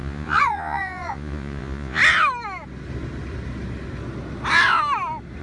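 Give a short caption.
Siamese cat screaming.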